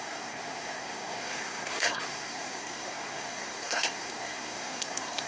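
Makeup items being handled: one sharp click about two seconds in, a softer double click later and a few faint ticks near the end, over a steady low hiss.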